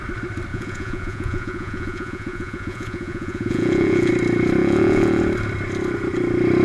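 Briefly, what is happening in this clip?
Dirt bike engine ridden over rough ground, the throttle opening and closing so the revs rise and fall in repeated surges.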